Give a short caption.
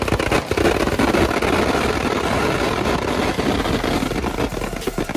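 Firecrackers packed inside a burning Ravana effigy going off in a rapid, irregular crackle of bangs.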